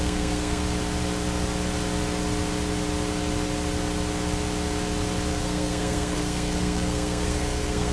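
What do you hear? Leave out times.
Low, steady electrical hum with many overtones over a constant hiss, unchanging throughout; no sound of the motorcycle itself.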